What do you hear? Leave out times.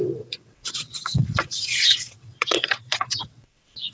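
Pages of a large paperback picture book being opened and turned by hand, a run of crisp clicks and a paper rustle.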